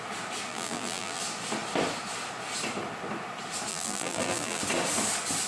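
Fingertips rubbing charcoal into drawing paper to blend it: a faint, dry rubbing hiss made of short strokes, with a few louder strokes about one and a half seconds in and again in the second half.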